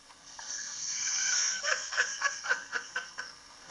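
Hearty laughter: a breathy, wheezing laugh starts about half a second in and breaks into a quick run of short laughing bursts.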